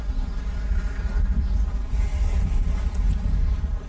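A steady low rumble with a faint buzzing hum underneath, without speech.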